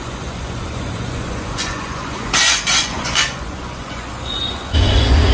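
A few sharp metal clanks close together about two and a half seconds in, from a tyre repairman levering a tyre on a manual tyre-changer stand with a long steel bar during a puncture repair. About four and a half seconds in, a loud low rumble starts.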